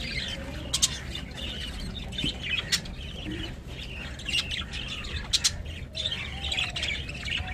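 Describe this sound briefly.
Budgerigar chicks chirping and squawking.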